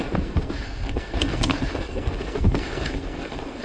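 Mountain bike riding down a rocky trail: tyres rolling over loose stones with a scatter of knocks and rattles from the bike as it hits rocks, over a steady rush of wind on the microphone.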